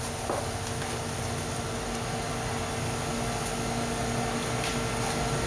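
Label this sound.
blender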